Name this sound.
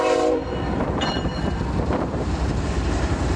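train horn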